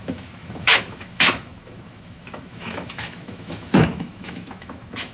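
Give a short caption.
A heavy suitcase being handled and opened.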